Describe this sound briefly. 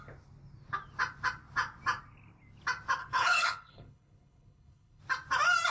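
Plush egg-laying toy hen clucking.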